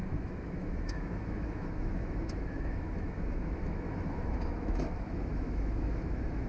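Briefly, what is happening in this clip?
Steady low rumble of a car's engine and road noise, picked up by a camera on the dashboard inside the cabin, with a few faint, irregular clicks.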